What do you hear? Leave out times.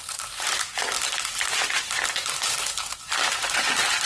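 Clear plastic piping bag full of small beads crinkling as it is squeezed and kneaded in the hands, the beads inside rattling and clicking. It starts faint and grows louder.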